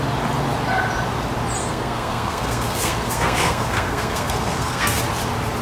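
Two young pit bull-type dogs play-wrestling on concrete: faint scuffling and soft dog noises, with a few brief scrapes, over a steady low hum.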